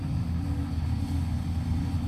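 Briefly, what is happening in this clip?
Caterpillar 326F hydraulic excavator's six-cylinder diesel engine running steadily under work while the machine digs and swings its bucket. It is a low, even drone that swells a few times.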